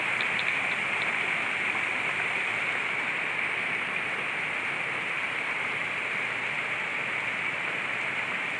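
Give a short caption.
Small rocky brook splashing over boulders in a little cascade.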